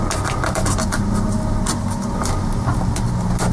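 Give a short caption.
Origami paper being folded and creased by hand: quiet, irregular crinkles and light ticks as the paper is handled and pressed flat, over a faint low hum.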